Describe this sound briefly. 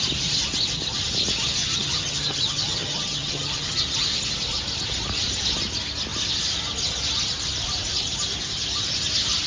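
Outdoor nature ambience: birds chirping in a steady, dense high chorus, with a faint repeated call and a low rumble underneath.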